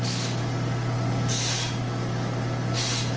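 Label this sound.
disc sander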